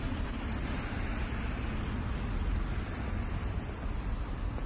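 Steady low rumble of city traffic in the background, an even hum with no distinct events.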